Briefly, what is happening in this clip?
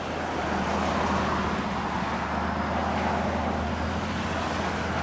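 John Deere 7830 tractor's six-cylinder diesel engine running steadily under load while pulling a reversible plough through the soil.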